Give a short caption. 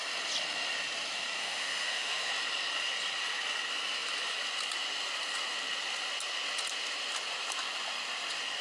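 Small electric suction fan on a model steam boiler's chimney running steadily with a hiss and faint whine, drawing up the freshly lit coal fire.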